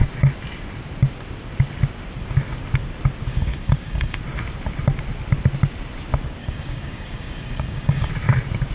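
Muffled low rumble of a vehicle, heard through a GoPro housing, with irregular clicks and knocks as it jolts slowly over a rutted dirt track.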